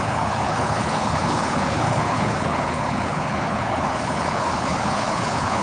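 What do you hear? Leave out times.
Street cat yowling outside over a steady background hiss.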